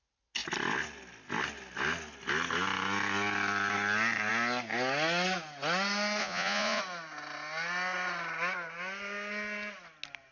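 Two-stroke Yamaha Aerox scooter tuned with a Stage6 kit revving in a few short blips, then accelerating hard away, its engine note rising high and wavering as the throttle is worked. It fades out as it rides off near the end.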